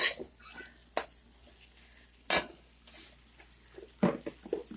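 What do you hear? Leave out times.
Large metal spoon clinking and scraping against a metal wok while stirring ground beef and chopped onions.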